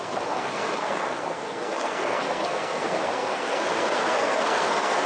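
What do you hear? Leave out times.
Ocean surf.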